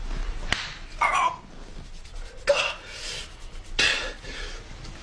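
Young men's short pained yelps and breathy, cough-like outbursts, with a sharp click about half a second in and another near the end.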